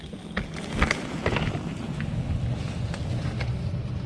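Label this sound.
furnace blower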